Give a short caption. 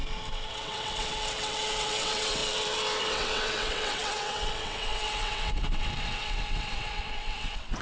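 Electric whine of an RC truck's HobbyWing XeRun sensored brushless motor and gear drivetrain as the truck drives.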